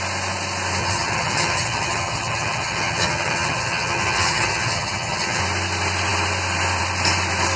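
Caterpillar E70 compact excavator's diesel engine running steadily with a constant low hum.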